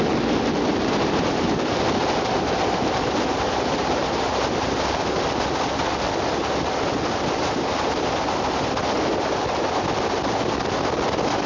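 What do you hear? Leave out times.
Onboard sound of an Aprilia sportbike at speed: a steady, loud rush of wind over the microphone, with the engine running underneath and its pitch faintly rising and falling with the revs.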